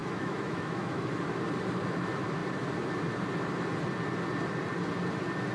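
Steady car noise heard from inside the cabin, an even rumble and hiss with no changes.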